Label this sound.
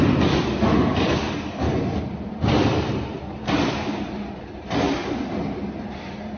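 packing machine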